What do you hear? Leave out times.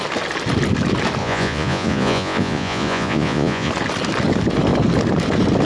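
Gravel crunching steadily under movement across a loose gravel surface.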